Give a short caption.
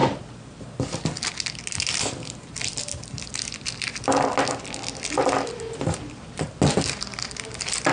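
A plastic hardware bag crinkling as metal cabinet-door hinges are taken out, with scattered sharp clicks as the hinges are handled and set down, in irregular bursts.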